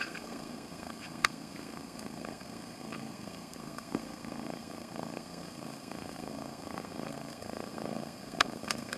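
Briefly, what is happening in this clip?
British shorthair cat purring, a soft steady rumble.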